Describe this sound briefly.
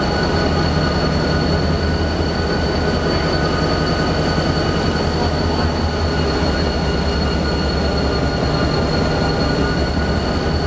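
Roundhouse turntable turning with a steam locomotive aboard: a steady mechanical drone from the turntable's drive and wheels, with a steady high whine over a low, rapidly pulsing rumble.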